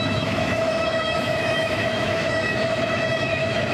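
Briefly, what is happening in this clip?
Double-stack container train's well cars rolling past: a steady rumble with a constant high-pitched squeal held over it.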